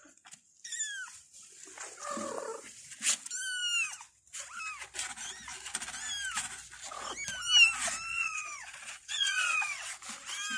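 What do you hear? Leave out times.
Young kittens meowing over and over in short, high, rising-and-falling cries.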